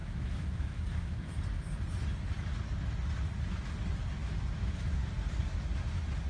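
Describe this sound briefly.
Freight train of boxcars rolling past, a steady low rumble of wheels on rails.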